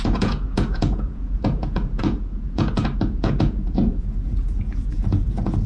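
A cordless drill cuts off right at the start, followed by a scattered run of light clicks and knocks from tools and small parts being handled inside a plastic kayak hull.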